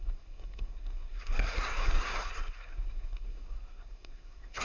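Water splashing and sloshing beside the kayak as a jack crevalle is held in the sea for release, heard with the microphone at and just under the surface. A rush of splashing comes about one and a half seconds in, and a short sharp splash, the loudest moment, near the end.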